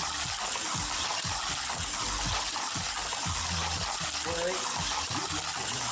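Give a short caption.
Small battery-powered remote-control car whirring and rattling as it runs through a clear plastic tube track, a steady noisy clatter.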